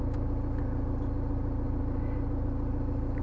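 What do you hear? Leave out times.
Steady low hum of the BMW E90 running, heard from inside the cabin, with a few faint clicks of laptop keys.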